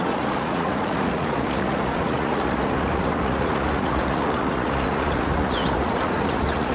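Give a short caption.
Steady flowing of a shallow mountain creek over rocks.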